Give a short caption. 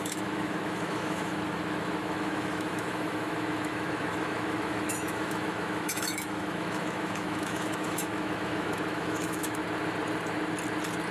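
Tractor engine idling steadily at constant speed, with a few light clinks over it.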